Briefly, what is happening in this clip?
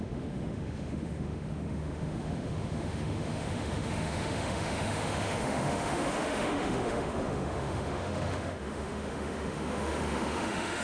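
Heavy diesel trucks passing close by one after another, with a low engine drone and a swell of tyre and wind hiss as each goes past.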